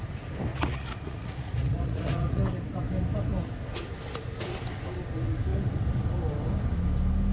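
Street traffic: motor vehicle engines running as a low rumble that grows louder near the end, with people talking in the background and a few light clicks.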